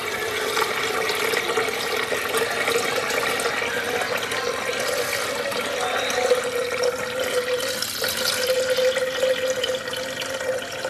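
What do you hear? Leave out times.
Kitchen tap running into a pitcher held in a stainless steel sink, filling it with water. A faint tone in the splashing slowly rises in pitch as the pitcher fills.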